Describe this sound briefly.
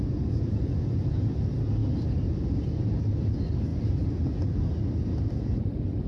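Airbus A320 cabin noise in flight: the jet engines and airflow give a steady, loud low rumble, heard from inside the cabin over the wing.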